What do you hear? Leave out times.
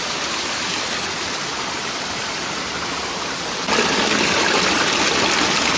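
Steady rush of running water, a mountain stream or small waterfall.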